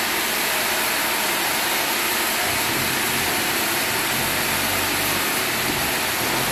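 Sawmill breakdown band-saw line running: a steady machinery drone, with a low throbbing joining in about two seconds in.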